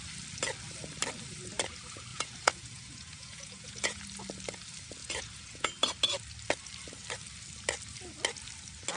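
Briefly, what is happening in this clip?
Hot oil sizzling steadily in a metal wok as sliced greens and chilies fry.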